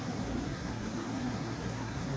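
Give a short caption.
Steady background hum and hiss of room noise, picked up by the podium microphone during a pause in speech.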